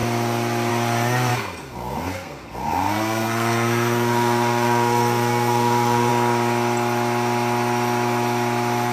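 A motor running with a steady pitched hum. Its pitch drops sharply twice, about one and a half to two and a half seconds in, then climbs back and holds steady.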